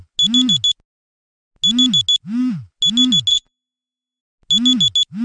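Smartphone alarm ringing. Each phrase is made of groups of four quick high beeps over a low tone that swoops up and back down. The phrase repeats about every three seconds with short silent gaps between.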